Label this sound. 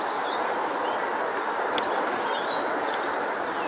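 birds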